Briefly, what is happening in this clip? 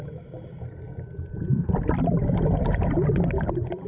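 Scuba diver breathing underwater through a regulator.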